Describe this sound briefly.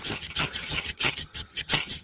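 A ferrocerium rod scraped hard and fast with a knife, over and over, throwing sparks onto tinder. There are two runs of quick scrapes.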